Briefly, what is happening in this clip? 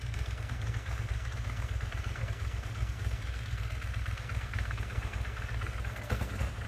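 Big air-cooled V-twin motorcycle engine idling steadily.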